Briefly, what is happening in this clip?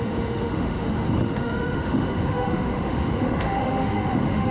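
Electric commuter train heard from the front cab, its traction motors whining with a pitch that rises slowly as the train gathers speed, over a steady rumble of wheels on track with a few sharp clicks.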